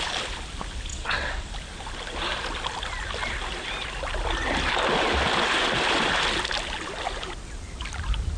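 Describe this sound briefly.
A person jumping into a still lake.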